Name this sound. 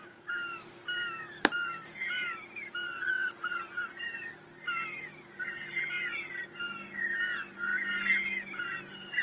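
bird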